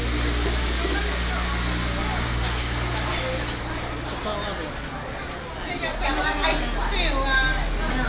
Huarong Market, Shilin Dist., Taipei City - Walking through the market
Walking through the market